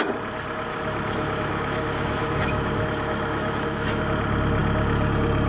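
Kubota DC70 combine harvester running steadily, its engine and threshing machinery making an even drone with a mid-pitched whine, and a deep rumble that builds from about a second in. A sharp click just after the start.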